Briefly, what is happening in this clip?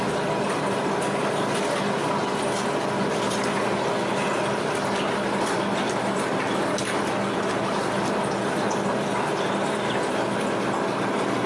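Steady background hiss with a faint hum, broken by a few light clicks as a Ragdoll kitten's paws press the keys of a laptop keyboard.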